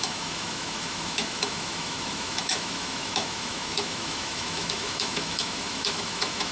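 Small screws being driven by hand into the plastic hop-unit casing of an airsoft sniper rifle: faint, irregular ticks and clicks of the driver and screws, about a dozen in all.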